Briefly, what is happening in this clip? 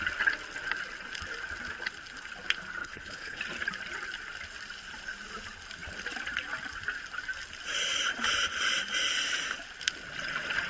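Scuba diver's breathing heard through an underwater camera.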